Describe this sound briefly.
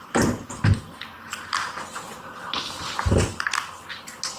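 A quiet room with a few soft thumps and light clicks scattered through it.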